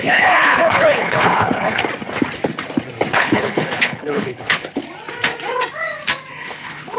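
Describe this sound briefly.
Indistinct voices talking, mixed with frequent short crackles and rustles of dry reeds being trodden and pushed through.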